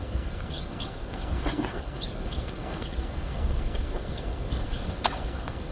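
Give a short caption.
Small birds chirping in short, quick falling notes, over rustling of leafy branches as fruit is picked by hand.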